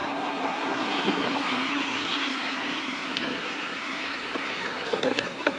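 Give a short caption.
Steady street noise heard from a moving bicycle.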